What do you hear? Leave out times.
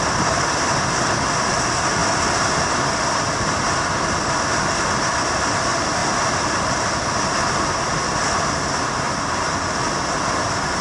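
Steady vehicle running noise: an even rumble and hiss that holds at one level with no changes.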